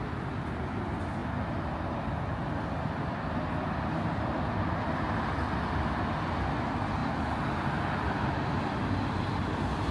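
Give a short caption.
Road traffic: a steady noise of cars and taxis driving along a multi-lane city road.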